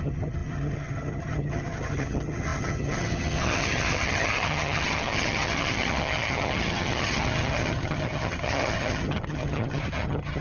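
A train passing on the main line, its steady rushing wheel-and-rail noise building about three seconds in, with heavy wind buffeting the microphone throughout.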